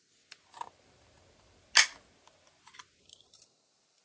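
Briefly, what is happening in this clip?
Plastic clicks and taps from a DJI Mini 2 drone being handled, with soft rustling between: several sharp clicks spread out, as the blue protective strip is peeled off and the clear gimbal cover is unclipped.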